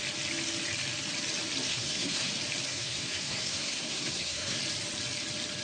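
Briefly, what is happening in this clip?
Pieces of fish frying in hot oil in a non-stick pan, a steady sizzle, with a few light taps of a spatula as the pieces are turned over.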